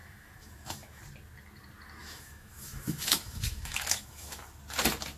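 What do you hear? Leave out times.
Clear plastic binder pocket pages crinkling and rustling as they are handled and a page is turned.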